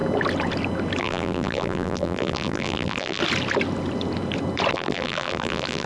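Hooked largemouth bass splashing and thrashing at the surface beside a kayak as it is brought in. The splashes come in a few short bursts, loudest about two and a half to three and a half seconds in, over a faint steady hiss of water.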